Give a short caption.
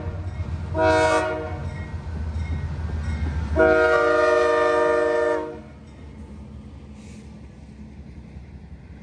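CSX diesel freight locomotive's multi-chime air horn sounding for a road grade crossing: five blasts.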